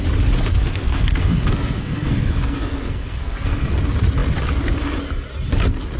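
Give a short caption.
Mountain bike ridden downhill on a dirt trail: wind rushing over the microphone while the tyres roll and the bike rattles over rough ground.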